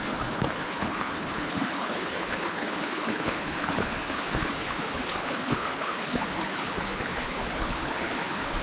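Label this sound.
stream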